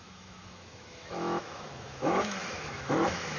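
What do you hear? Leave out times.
Mk2 Ford Escort rally car approaching at speed on a tarmac stage, its engine revving hard. The note climbs and drops several times through the gears and grows louder as the car nears.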